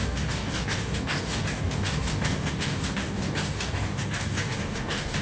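Quick, even footfalls of sneakers on an exercise mat from running in place with high knees, over a low steady hum.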